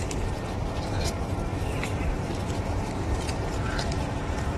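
Hooded crows moving about on crusted snow: a few faint, scattered clicks and taps of feet and beaks, over a low steady background rumble.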